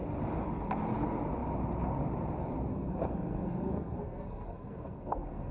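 Motorcycle engine running at idle, a steady low sound with a few small clicks, quieter from about four seconds in.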